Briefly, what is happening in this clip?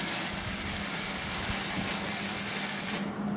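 Electric arc welder running a short weld on steel.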